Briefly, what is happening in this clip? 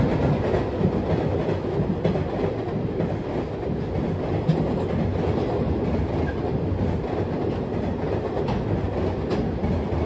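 A freight train of JR Freight container wagons rolling past, with a steady rumble and the clickety-clack of wheels over rail joints.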